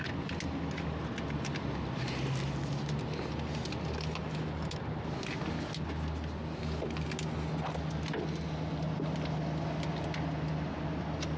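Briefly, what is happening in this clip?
Car engine idling steadily.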